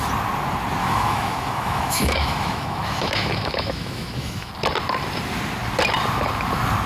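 Steady low rumble like wind on the microphone, with four or five sharp knocks and thumps spread through it as a person slumps over and lies down in snow.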